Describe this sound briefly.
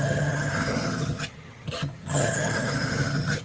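Knife blade being stroked along a wet 300-grit diamond sharpening plate.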